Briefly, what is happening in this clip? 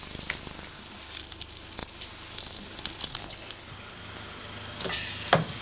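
Breakfast-time kitchen clatter over a steady hiss.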